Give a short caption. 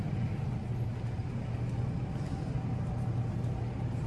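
Steady low hum of vehicle traffic, an engine running continuously without a clear change.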